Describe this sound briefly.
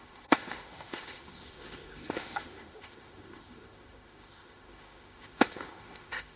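Tennis ball struck by a racket and bouncing on a clay court.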